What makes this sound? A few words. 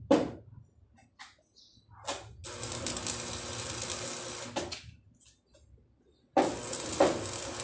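arc welder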